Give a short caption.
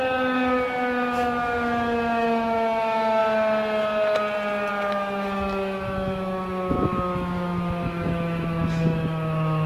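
Federal Signal 2001-SRN electromechanical outdoor warning siren on a short test.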